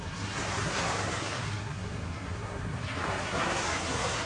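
Sea surf and wind: a steady rushing noise that swells twice as waves wash in, over a low rumble.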